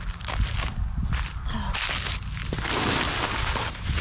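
Footsteps on dry leaves and black plastic ground sheeting: a few distinct steps, then a stretch of rustling about two to three seconds in.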